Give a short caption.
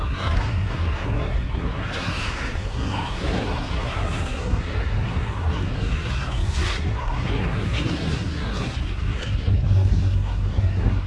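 Dense, steady low rumble with a rushing, churning noise above it, a sound-design drone from a film soundtrack.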